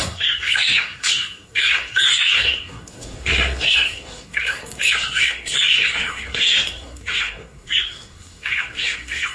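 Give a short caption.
A flock of budgerigars chattering with quick, scratchy chirps and warbles, broken several times by short bursts of wing-flapping as birds fly between perches.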